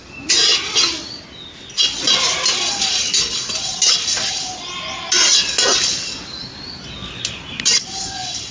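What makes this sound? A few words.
spatula and pan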